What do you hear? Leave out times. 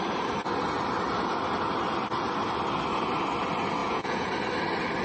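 Hand-held gas burner running with a steady, even roar of flame, heating soaped 5005 aluminium sheet to anneal it.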